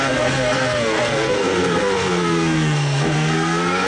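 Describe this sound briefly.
Renault R25 Formula 1 car's 3.0-litre V10 at full racing revs.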